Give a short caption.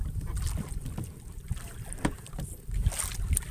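Sea water splashing and lapping against the side of a small outrigger fishing boat, with scattered knocks and wind buffeting the microphone.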